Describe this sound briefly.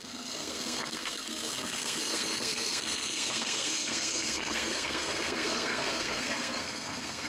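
Mainline Railways Collett Goods 00 gauge model steam locomotive running along the track, its motor and mechanism loud and rattly, like a bucket of bolts, because it has not been oiled for a while.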